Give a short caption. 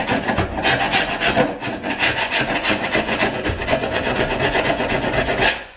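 Sharp wood chisel scraping old paint off a hardwood door panel in quick repeated strokes.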